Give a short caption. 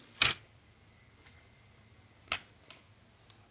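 A few sharp plastic clicks and knocks as the parts of a Tomica toy car wash playset are handled and fitted together, with faint rustling.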